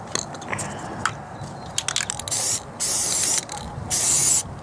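Aerosol spray can of white primer hissing in three short spurts of about half a second each in the second half. Scattered light clicks come before the spurts.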